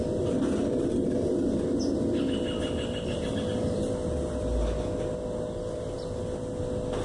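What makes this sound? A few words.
bird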